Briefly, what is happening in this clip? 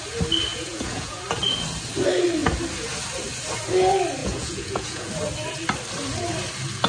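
A spoon stirring raw parboiled rice into sautéed sausage, chicken and vegetables in a metal pot, scraping through the mixture and knocking against the pot's sides again and again, over a light frying sizzle.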